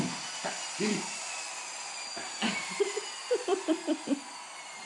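A child giggling in a quick run of short bursts about three seconds in, over a steady background hiss.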